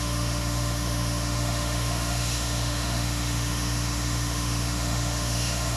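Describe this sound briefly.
Surface grinder running: a steady electric motor hum.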